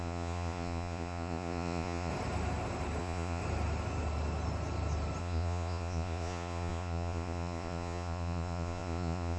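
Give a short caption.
An engine running steadily, a continuous low rumble with no change.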